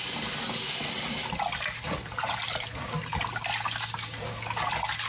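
Kitchen tap running into a rice cooker's inner pot in a steel sink while rice is washed by hand. The flow stops about one and a half seconds in, leaving the irregular splashing of hands rubbing the rice in the water.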